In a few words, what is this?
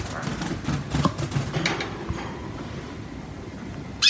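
canary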